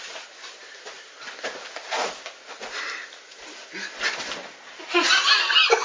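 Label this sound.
laughter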